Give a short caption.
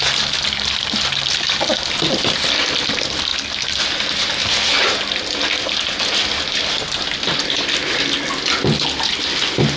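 A litter of Gordon setter puppies lapping and smacking at soft food from a shared dish, a steady wet crackle as they eat their first solid food.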